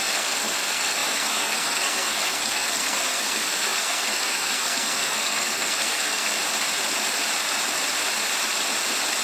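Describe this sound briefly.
Greenhouse waterfall heard from right behind its falling curtain: a loud, steady rush and splash of water with little low rumble.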